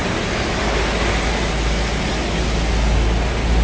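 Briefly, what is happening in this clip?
Steady hiss of rain with wind.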